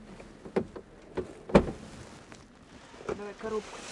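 Plastic protective sheeting rustling and a few knocks of plastic cab trim being handled, the loudest knock about one and a half seconds in. A brief bit of voice near the end.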